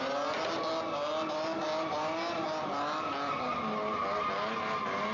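BMW E36 coupe drifting: its engine runs at high revs, the pitch rising and falling as the throttle is worked, over a steady high tyre squeal.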